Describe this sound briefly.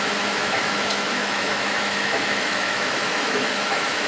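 Steady whooshing background noise, like a fan or air handler running, with a faint steady hum and a couple of light clicks.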